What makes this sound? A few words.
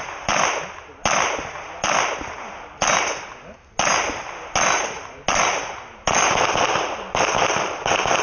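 handgun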